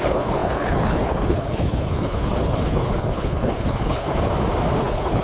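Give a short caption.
Steady rush of fast-flowing river water close by, with low wind rumble on the microphone.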